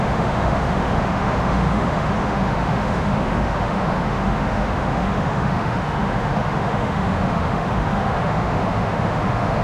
Freeway distant Ambience 405 West LA loop edlarez vsnr
Distant Ambience of 405 highway freeway West Los Angeles edlarez vsnr
405, 405-freeway, Ambience, cars, distant, freeway, highway, LA, Los-Angeles, traffic, west-LA